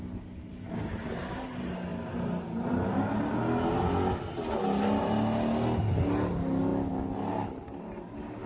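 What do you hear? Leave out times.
Rally trucks passing at speed one after another, engines working hard.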